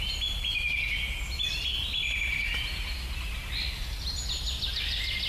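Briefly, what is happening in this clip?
Songbirds chirping and trilling together over a steady low hum.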